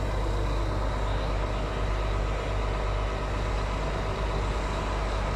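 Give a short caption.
Coach bus engines idling: a steady low rumble that holds even throughout.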